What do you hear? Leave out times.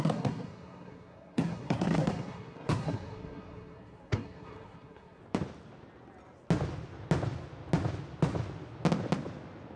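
Aerial fireworks going off: an irregular series of a dozen or more sharp bangs, each trailing off in an echo.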